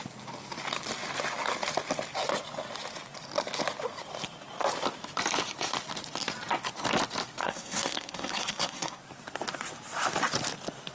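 Packaging being handled: irregular crinkling and rustling with sharp crackles, busiest in the middle and easing off near the end.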